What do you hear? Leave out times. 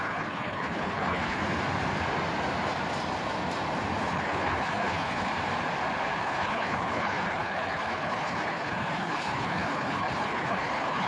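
Freight train's wagons rolling past at speed.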